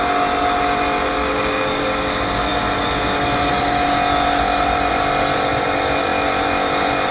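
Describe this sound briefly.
Electric pressure washer running steadily, its motor and pump giving a constant whine over the hiss of the water jet spraying onto a wet rug.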